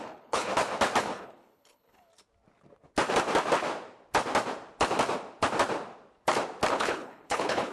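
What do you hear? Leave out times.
Handgun shots fired in fast strings, many in close pairs, each with a short echo.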